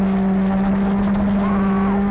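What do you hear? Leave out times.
Electric motor and propeller of a radio-controlled airplane running at a steady pitch, heard from a camera on board the plane, with air rushing over the microphone.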